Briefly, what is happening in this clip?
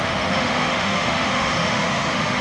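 A Boeing 767 on the ground with its turbines running: a steady whine over a low rumble.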